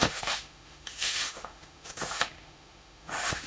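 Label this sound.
paper handling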